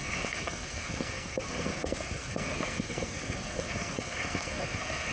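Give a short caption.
Skis sliding over packed snow: a steady rushing noise broken by irregular low thumps and knocks.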